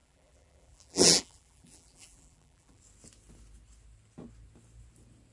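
A single short, sharp burst of breath noise from a person about a second in. Faint rustling and light ticks follow as a checked fabric tie is wrapped and crossed around a small paper card.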